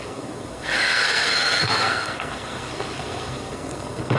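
A woman breathing out hard through the mouth as she pulls up from a side bend: one long exhale of about a second and a half, a second one starting near the end. Two faint knocks fall in between.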